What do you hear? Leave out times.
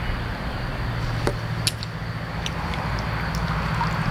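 Shallow pond water disturbed by binoculars being dipped on their strap.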